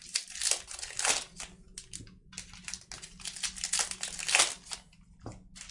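Baseball card pack wrapper being torn open and crinkled in the hands, a run of irregular crackles.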